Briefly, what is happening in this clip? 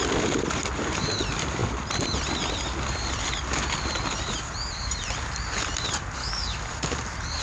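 Pine cones burning in a clay shichirin brazier: a steady hiss of open flame with a few sharp crackles. Through it a small bird chirps over and over in short, high notes.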